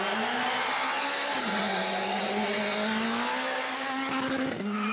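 Rally car engine revving hard through a gravel hairpin. Its note dips and climbs with quick gear changes, then is held high and steady, over a dense hiss of tyres on loose gravel. The sound changes abruptly near the end.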